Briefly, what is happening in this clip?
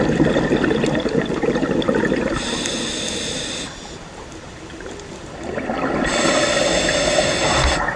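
Underwater scuba breathing through a regulator: hissing inhalations and bubbling, gurgling exhalations, about four slow breaths with gaps between them.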